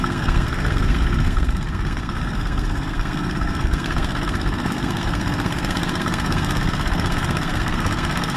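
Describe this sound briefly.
Single-cylinder diesel engine of a two-wheel walking tractor running steadily under load while it hauls a trailer of rice sacks through deep mud.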